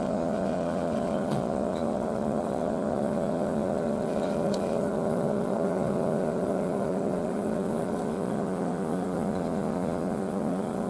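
Steady mechanical hum, a low drone with several overtones held without change.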